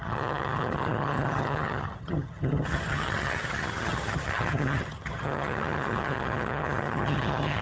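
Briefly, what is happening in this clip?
Wind buffeting the microphone of a camera carried by a skier at speed, mixed with the skis scraping over groomed snow. The rushing is loud and dips briefly a few times.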